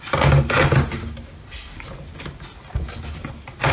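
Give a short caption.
Milwaukee M18 lithium-ion battery packs being slid onto and pulled off the plastic ports of a multi-bay charger: several clusters of hard plastic clicks and clacks.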